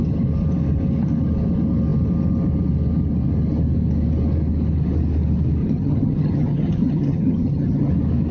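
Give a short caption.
Airbus A320 jet engines and rushing air heard from inside the cabin over the wing during the climb after takeoff. The noise is loud and steady.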